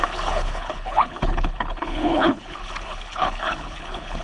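Water rushing and splashing along the hull of a Sunfish sailboat sailing fast and heeled over, in uneven surges, with wind rumbling on the microphone.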